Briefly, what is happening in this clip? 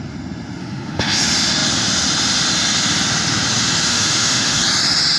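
Airbus H135 helicopter's twin turbine engines starting up on the ground.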